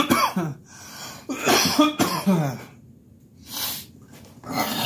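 A man coughing hard in several bouts a second or two apart: the chesty coughing fit of someone who is ill.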